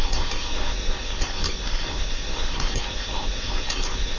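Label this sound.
computer mouse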